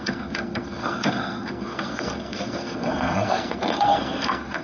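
Irregular clicks and knocks of hand tools and metal parts being handled in a car's engine bay as a cooling-fan mounting bolt is worked loose, with two sharper knocks about a second in and near four seconds in.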